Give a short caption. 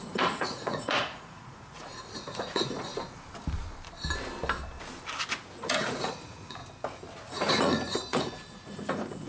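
Rubber V-belt being worked off its pulleys and dragged out through the steel frame of a Bad Boy Maverick zero-turn mower, with irregular metallic clinks and knocks as it catches on the frame.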